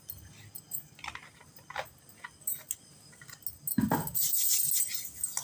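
Mustard oil heating in a metal kadhai, with faint scattered ticks and crackles and a short stretch of hissing sizzle about four seconds in as the oil gets hot. Just before the sizzle there is a brief, louder low sound.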